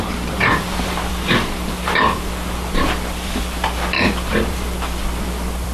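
Pigs grunting: about six short grunts spaced irregularly, over a faint steady hum.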